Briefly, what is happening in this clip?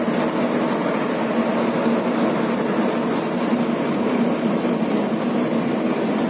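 Steady running of a police water-cannon truck's engine and pump as it sprays a jet of water, an even hum with no breaks.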